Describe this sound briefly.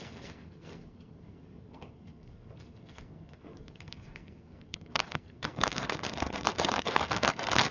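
Thin plastic packaging crinkling as it is handled and cut open with scissors to take out a shower cap.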